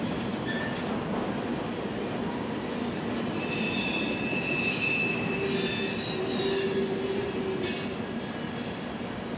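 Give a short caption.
Freight cars of a long CN mixed train (boxcars, centerbeam flatcars, a tank car) rolling past: a loud, steady rumble of steel wheels on rail with a few sharp knocks.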